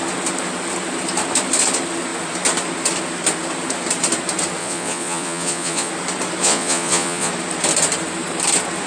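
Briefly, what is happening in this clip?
A thick antimony potassium tartrate and thiocyanate mixture, boiled down to a small volume in a beaker on a burner at full heat, foaming and splattering with irregular sharp pops and crackles. A steady low hum runs underneath.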